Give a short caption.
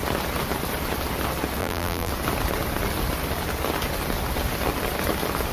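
Steady rain falling, an even continuous patter with no pauses or changes in strength.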